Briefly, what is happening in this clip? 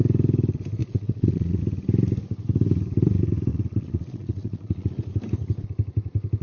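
Dirt bike engine running at low revs, its loudness rising and falling with the throttle.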